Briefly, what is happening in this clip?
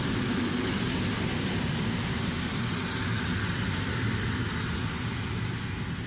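Pafawag EN57 electric multiple unit rolling along the platform: a steady rumble of wheels on rail that slowly fades as the train slows.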